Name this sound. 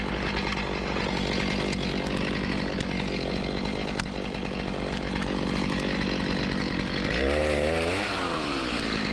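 chainsaw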